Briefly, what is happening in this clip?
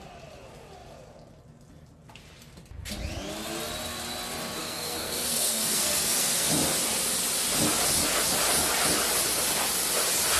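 Parkside PHD 170 D2 pressure washer: its motor winds down and stops.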